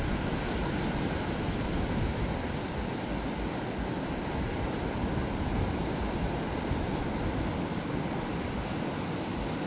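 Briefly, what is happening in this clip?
Steady rush of surf on a sandy beach, mixed with wind rumbling on the microphone.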